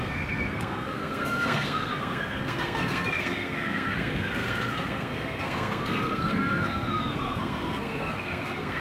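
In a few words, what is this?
siren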